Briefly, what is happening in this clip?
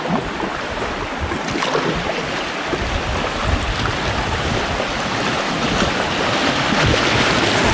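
River water rushing through riffles and small rapids and splashing around a kayak's bow, with wind rumbling on the microphone.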